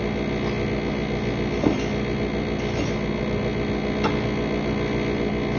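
A few light clicks and taps of a metal measuring cup scooping flour, over a steady background hum.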